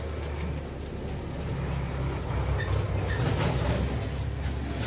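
Low engine rumble of a motor vehicle, growing louder about three seconds in and then easing off.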